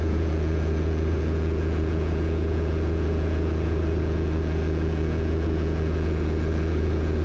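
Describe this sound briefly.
John Deere 1025R compact tractor's three-cylinder diesel engine running steadily at constant speed while driving a 47-inch snowblower.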